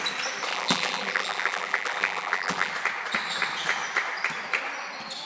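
Clapping and applause from a few people, starting suddenly and tapering off near the end.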